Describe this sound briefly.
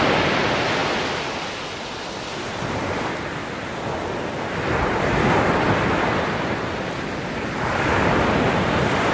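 Ocean waves breaking and washing over a rocky shore.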